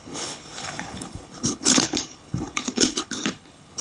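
Handling noise from a stainless steel travel mug and its plastic lid: a few sharp clicks and scrapes, clustered about two and three seconds in, as the mug is opened and turned in the hand.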